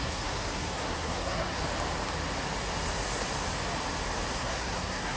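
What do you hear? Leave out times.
Steady hum of a class 221 Voyager diesel-electric multiple unit idling at a distance.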